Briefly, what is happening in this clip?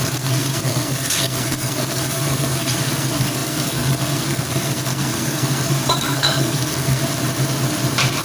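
A wet spice paste sizzling and spitting in hot mustard oil in a kadai, stirred with a metal spatula that scrapes and clicks against the pan now and then.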